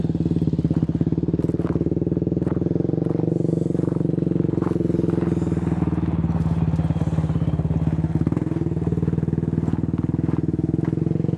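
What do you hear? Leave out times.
Honda 400EX ATV's single-cylinder four-stroke engine idling steadily, with a few sharp knocks along the way.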